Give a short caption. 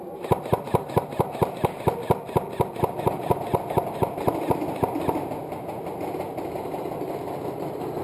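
Airsoft electric guns firing on full auto: two long bursts of rapid, evenly spaced shots.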